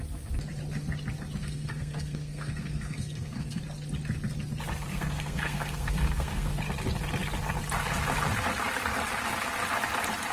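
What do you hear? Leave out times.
Water running from a kitchen tap, in several stretches that change abruptly.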